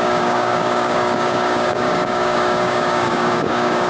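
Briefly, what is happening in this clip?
Brand-new Parsun 15 hp outboard motor running under way, pushing the small boat at steady speed.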